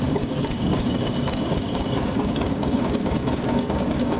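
Belt-driven sugarcane juice machine running, its geared steel rollers crushing sugarcane stalks with a steady, rapid mechanical clatter over a low hum.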